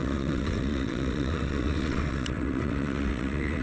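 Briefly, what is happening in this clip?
Diesel shunting locomotive passing slowly on the tracks: a steady low rumble of its engine and its wheels rolling on the rails.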